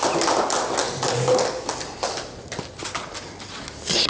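Audience applauding, a dense patter of claps that thins out and fades over the last second or so.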